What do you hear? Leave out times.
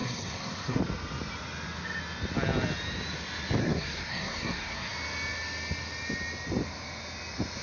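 Tupolev Tu-204 jet engine starting up.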